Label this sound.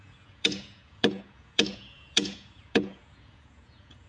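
machete chopping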